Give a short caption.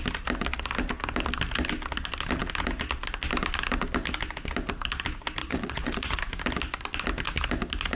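Typing on a Wuque Studio IKKI68 Aurora gasket-mount mechanical keyboard fitted with ThicThock Konpeitou switches, lubed with 205g0 and filmed: a couple of single keystrokes.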